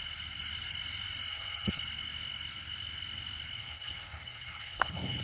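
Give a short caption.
Steady night chorus of calling animals, mostly frogs, holding several high pitches without a break.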